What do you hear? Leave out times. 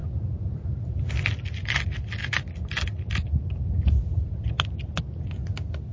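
Calico cat crunching dry kibble from a bowl.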